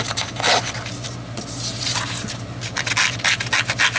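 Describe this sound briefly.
Edge of a sheet of brown cardstock scraped with a small handheld distressing tool.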